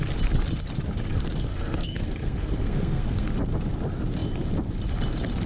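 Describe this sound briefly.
Wind buffeting the camera microphone over the rumble of mountain bike tyres on a rough dirt and mud track, with frequent sharp clicks and knocks from the bike rattling over the bumps.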